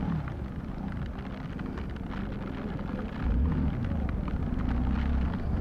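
Motorcycle engine running on the move, with wind rushing over the microphone. The low rumble grows louder about three and a half seconds in.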